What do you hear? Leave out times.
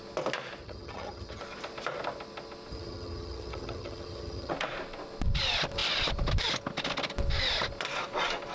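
Portable table saw's motor spinning up with a rising whine and running loud and steady, its pitch dipping as an MDF panel is fed through the blade.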